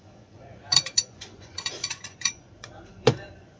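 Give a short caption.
Small metal repair tools clinking and tapping on the workbench and the opened phone.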